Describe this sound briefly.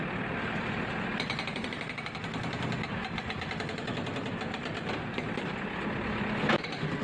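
Excavator-mounted hydraulic rock breaker hammering into a brick wall in a rapid, continuous pounding without pauses.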